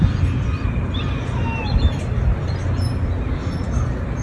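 Wind on the microphone: a steady, uneven low rumble. Over it come a few faint, short chirping bird calls that slide up and down in pitch.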